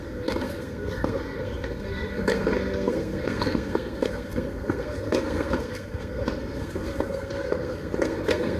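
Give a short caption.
Tennis balls struck by rackets during doubles play on a clay court.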